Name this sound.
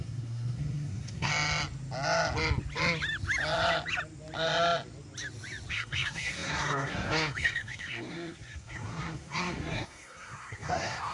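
goose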